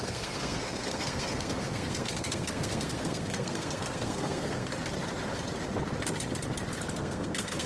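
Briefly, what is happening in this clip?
15-inch-gauge steam train running at speed: dense wheel-on-rail clatter and rushing air from an open carriage window, while steam locomotives run on the parallel track.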